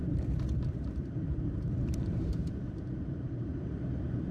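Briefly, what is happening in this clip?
Steady low rumble of a motor vehicle travelling on the road.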